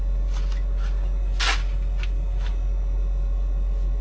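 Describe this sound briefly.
Steady low drone with scattered clicks and crackles over it.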